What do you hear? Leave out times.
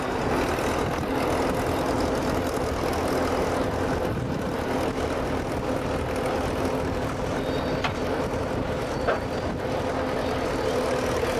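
Engine of a vintage Menck M40 cable excavator running steadily under work as it digs with its backhoe bucket.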